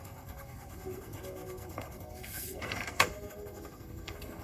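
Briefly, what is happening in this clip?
Wax crayon scratching on paper in quick, short colouring strokes, quiet and steady.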